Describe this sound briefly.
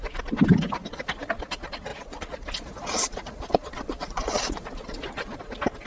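Close-miked eating sounds: chewing and wet mouth noises over spicy squid rice, with many small scattered clicks as a spoon works in the takeout bowl.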